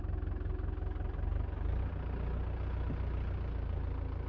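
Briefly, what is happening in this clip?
Tractor engine running steadily while it pulls a rear-mounted rotary tiller whose blades churn the soil and rice stubble.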